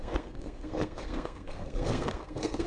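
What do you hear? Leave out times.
Frozen matcha ice being bitten and chewed close up: a dense, irregular run of sharp crunches and cracks.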